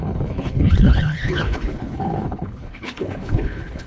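Wind buffeting the microphone, with sea water washing against a small boat's hull.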